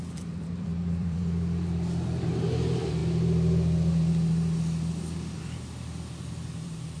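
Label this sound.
engine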